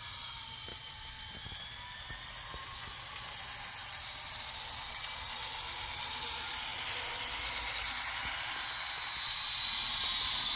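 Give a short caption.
A lash-up of N-scale Bachmann GP40 model diesel locomotives running on track, their motors and gears making a high whine that wavers up and down in pitch.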